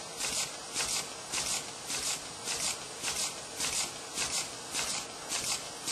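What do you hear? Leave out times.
Automated machine for making small printed flags on sticks running in a fast, even cycle.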